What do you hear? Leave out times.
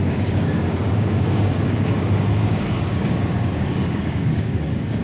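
Steady drone of a moving vehicle: a low engine hum with road noise, unchanging throughout.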